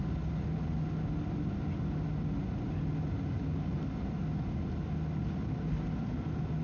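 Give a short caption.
Cabin noise of a Ryanair Boeing 737-800 rolling out along the runway after landing: loud, steady jet-engine and wheel rumble.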